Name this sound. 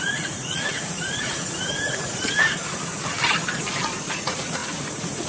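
animal call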